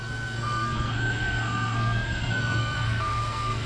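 Cotton module truck's diesel engine running steadily while its reversing alarm beeps about once a second as it backs under and loads a cotton module, with a steady high whine over the engine.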